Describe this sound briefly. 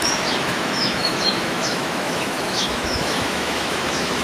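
Small birds chirping over a steady outdoor background hiss.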